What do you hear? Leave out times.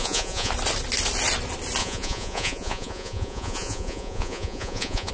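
Paper wrappers around egg rolls crinkling and tearing as they are handled and peeled back, in scattered short rustles.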